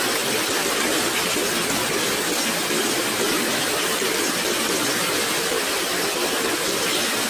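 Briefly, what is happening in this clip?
Heavy rain pouring down onto paving, a steady hiss.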